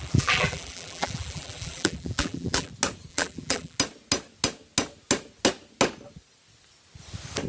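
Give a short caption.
Hammer driving nails into a boat's plywood covering.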